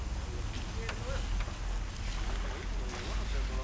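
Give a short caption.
Wind buffeting the microphone, a steady low rumble, with faint voices talking in the background.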